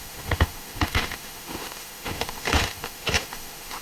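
A handful of faint, separate clicks and small ticks, scattered unevenly, with the sharpest one a little under three seconds in.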